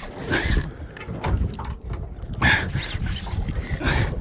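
Water slapping against the hull of a small aluminium boat in irregular surges, with wind rumbling on the microphone.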